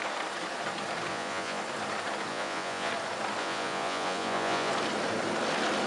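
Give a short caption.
Steady thunderstorm rain.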